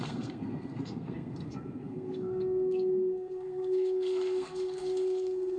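Shower water running and dripping on a film soundtrack played through laptop speakers. About two seconds in, a single steady note from the film's score comes in and holds.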